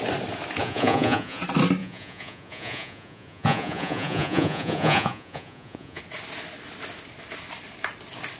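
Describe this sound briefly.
Dry reindeer lichen crackling and rustling as it is pulled apart by hand and lifted out of a cardboard box, in irregular bursts.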